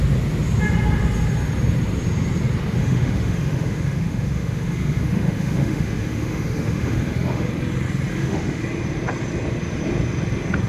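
Motor scooter being ridden at town speed: a steady engine and road rumble, with wind noise on a handlebar-mounted camera's microphone.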